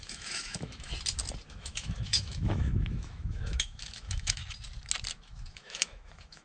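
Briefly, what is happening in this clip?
Via ferrata lanyard carabiners and gloved hands clinking and scraping against the steel safety cable and rock as the climber moves up, a string of sharp metallic clicks.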